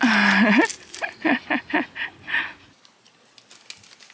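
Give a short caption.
Crinkling of plastic packaging.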